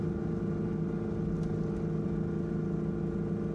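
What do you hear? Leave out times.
Citroën 2CV air-cooled flat-twin engine pulling the Dyane along the road, heard from inside the cabin, loud through a broken rear exhaust silencer.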